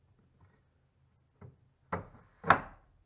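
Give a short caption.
Wooden knocks as a plywood board is set down and pressed into place on a wooden boat's framing: a few knocks.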